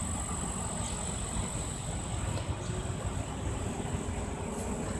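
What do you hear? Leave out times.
Outdoor background: a steady low rumble under a continuous high-pitched insect trill.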